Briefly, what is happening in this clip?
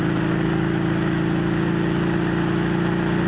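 Motorcycle engine and exhaust running at a steady cruise, its pitch holding nearly constant, under a continuous rush of wind over the microphone.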